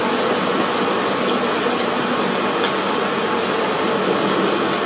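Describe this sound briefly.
Steady, even noise with a faint hum through it and no distinct events or thunder.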